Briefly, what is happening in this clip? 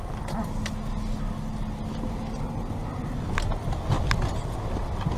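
Inside a car driving slowly along a muddy, rutted dirt track: a steady low rumble of engine and tyres.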